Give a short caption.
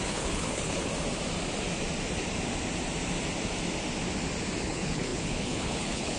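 Aharbal waterfall rushing.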